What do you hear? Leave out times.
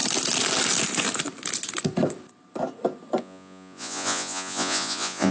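Clear plastic packaging crinkling and rustling as it is handled and opened. It comes in several bursts with quiet gaps between them.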